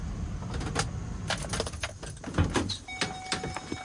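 Chevrolet work van: a low engine rumble in the cabin, then a quick run of clicks and key jingling as the engine is shut off and the driver's door is opened. From about three seconds in, a steady high warning tone sounds.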